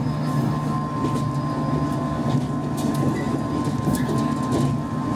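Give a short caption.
JR East 115 series EMU running under power, its MT54 traction motors whining in several steady tones over a low running rumble, with short clicks from the wheels on the rails. The whine is the motors working to climb a grade.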